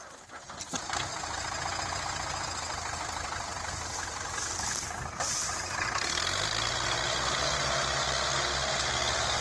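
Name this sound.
tractor engine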